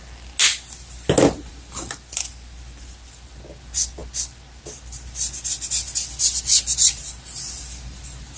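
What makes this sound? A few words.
marker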